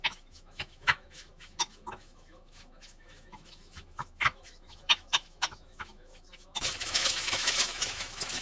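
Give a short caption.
A wooden spoon knocks and scrapes against a bowl in sharp separate clacks as rice is mixed with sauce.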